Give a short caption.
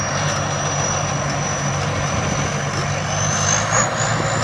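Thai Seng Yont rice combine harvester's engine running steadily while it unloads threshed rice into a six-wheel truck.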